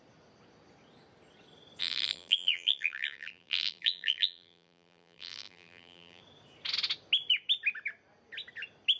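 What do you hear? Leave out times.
Bulbul calling from a decoy cage.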